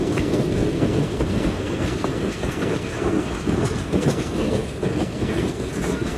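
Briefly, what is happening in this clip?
Passenger cars of a train rolling past close by, their wheels clacking over the rail joints.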